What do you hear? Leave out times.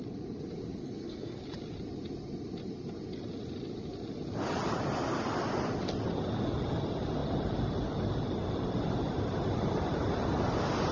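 River water rushing over and between boulders, a steady loud noise.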